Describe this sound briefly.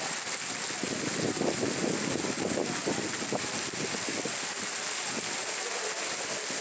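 Heavy rain pouring down onto stone paving, wooden tables and trees: a loud, steady hiss.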